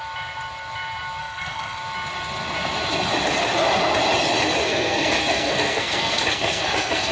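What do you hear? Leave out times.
Sri Lanka Railways Class S diesel multiple unit approaching with a steady whine.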